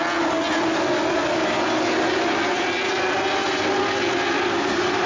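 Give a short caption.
A pack of open-wheel speedway midget cars racing on a dirt oval, several engines running hard together.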